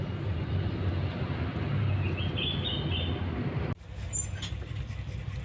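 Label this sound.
kitten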